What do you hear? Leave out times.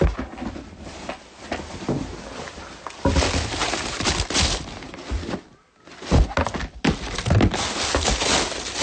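Tissue paper rustling and crumpling, with knocks and thuds from handling a shoe box, in loud irregular bursts.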